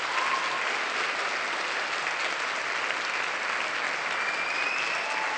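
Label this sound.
applause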